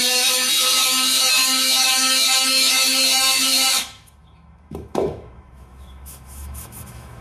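DeWalt cordless oscillating multi-tool with a sanding pad running at a steady pitch as it sands paint off a brass window fitting. It is switched off about three and a half seconds in, followed by quieter handling sounds.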